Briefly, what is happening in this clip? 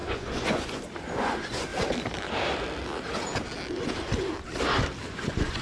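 Husqvarna enduro dirt bike riding down a rough, rutted dirt trail, with many irregular knocks, rattles and scrapes from the bike over bumps and through brush.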